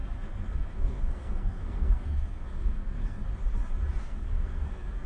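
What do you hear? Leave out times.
Hino coach at highway speed heard from inside the cabin: a deep, steady rumble of engine and tyres on the road.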